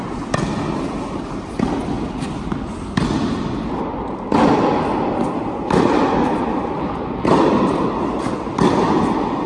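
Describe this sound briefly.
Tennis ball struck back and forth by rackets in a steady baseline rally.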